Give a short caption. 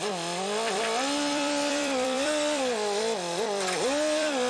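Telehandler engine running at high revs, its pitch rising and falling again and again as the throttle and boom hydraulics are worked to lift hay bales with the grapple.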